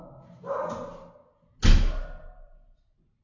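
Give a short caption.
A dog barking repeatedly in short, evenly spaced barks.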